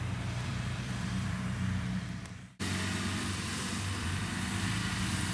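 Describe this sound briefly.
Kubota DC-70 combine harvester's diesel engine running steadily under load while cutting rice.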